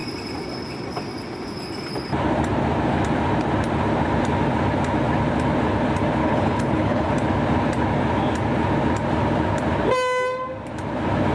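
Wheels squealing as a Class 31 diesel locomotive comes to a stand, the squeal cutting off about two and a half seconds in; then the locomotive's diesel engine idling close by, with one short train horn toot about ten and a half seconds in, followed by a brief hiss.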